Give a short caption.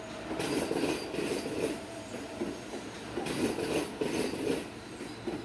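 R143 New York subway train pulling out and passing close by.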